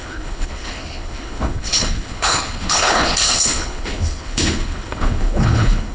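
A duvet rustling and a mattress shifting as a small child rolls across a bed, with a soft thud near the end.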